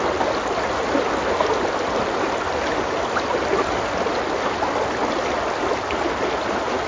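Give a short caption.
Forest stream running: a steady rush and babble of water, with brief small splashes standing out here and there.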